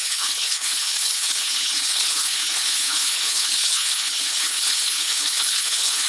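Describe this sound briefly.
Corded angle grinder with a sanding disc, sanding paint off a cast alloy wheel around a crack to bare it for welding.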